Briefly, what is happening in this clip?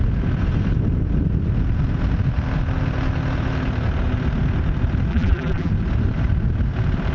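Diesel engine of a Case backhoe loader running steadily under load as its bucket pushes a steel shipping container along on wooden rollers.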